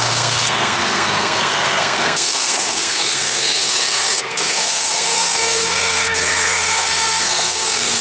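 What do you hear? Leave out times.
Compressed-air paint spray gun hissing as it sprays paint, in long stretches broken by short pauses, with a low steady hum underneath.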